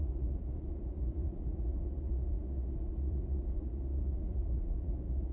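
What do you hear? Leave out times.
Airbus A320 cabin noise on the ground: a steady low rumble from the jet engines at low power with a constant hum, heard from inside the cabin. There is no rising spool-up, so the airliner is taxiing rather than on its takeoff roll.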